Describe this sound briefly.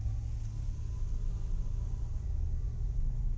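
Car engine and road noise heard from inside the cabin of a moving car: a steady low rumble.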